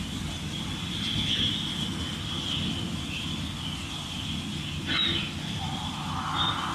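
NSWGR 32 class steam locomotive standing with steam leaking at the front, giving a low steady rumble under a thin, even hiss. A short chirp cuts in about five seconds in.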